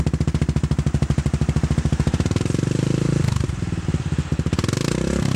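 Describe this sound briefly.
Yamaha SR400's air-cooled single-cylinder engine running at idle with even firing pulses.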